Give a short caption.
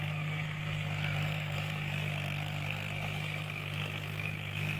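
John Deere 5050D tractor's three-cylinder diesel engine running steadily as it pulls a cultivator through the soil.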